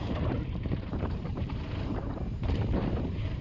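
Wind buffeting a head-mounted action camera's microphone at speed, over mountain bike tyres rumbling on a dirt trail and the bike rattling over bumps, with many short knocks.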